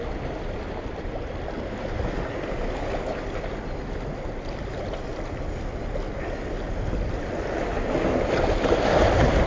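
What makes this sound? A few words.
rushing water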